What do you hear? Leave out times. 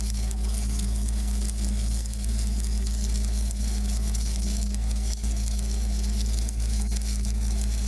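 Shielded metal arc (stick) welding with an E7018 electrode: a steady crackling sizzle from the arc as it runs without a break along a steel pipe butt weld, over a steady low hum.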